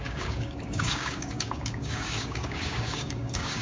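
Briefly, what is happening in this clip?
Hand squishing and turning raw chicken pieces in a wet, oily herb-and-spice marinade in a metal pot, making irregular wet squelches.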